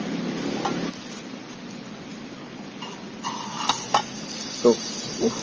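Butter sizzling as it hits and melts in a hot aluminium camping pan on a portable gas stove. The sizzle starts suddenly about three and a half seconds in, with a few clicks of a knife against the pan.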